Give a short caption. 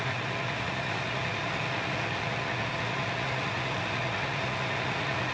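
Fire engine's diesel engine running steadily close by, a constant low hum with a few steady higher tones over it.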